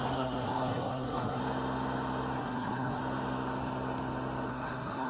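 Steady low mechanical hum with a rushing noise over it, slowly fading a little.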